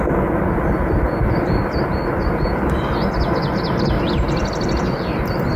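Small rock avalanche: a continuous low rumble of stones falling down a mountain slope, with a few dull knocks. Small birds chirp over it from about two and a half seconds in.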